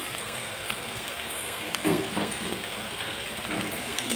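Diced carrots and onion sizzling in hot oil in a kadai: a steady, even hiss. A steel spatula stirs the vegetables near the end.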